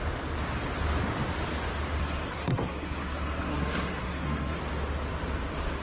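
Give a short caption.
Steady rush of sea surf on a rocky shore, with a few short sharp clicks from tackle being handled at an open tackle box.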